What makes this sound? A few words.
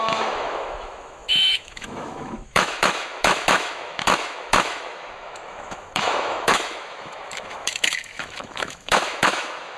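pistol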